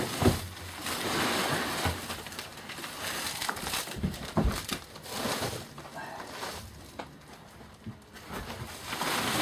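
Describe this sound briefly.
Heavy sacks being shifted by hand on a tabletop: several stretches of rustling and scraping with a few knocks.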